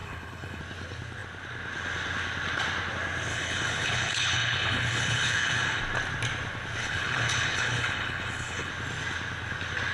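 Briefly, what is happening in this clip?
Ice hockey play on an indoor rink: skates scraping and carving the ice.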